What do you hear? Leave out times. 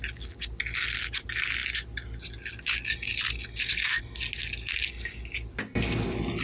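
Hands squishing and kneading blue glitter slime: a run of soft wet clicks and pops, with a few longer rustling scrapes.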